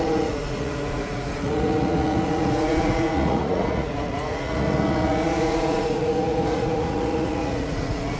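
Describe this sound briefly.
70cc two-stroke scooter engines running at high revs while riding, the note holding steady and dipping briefly several times as the throttle comes off and back on.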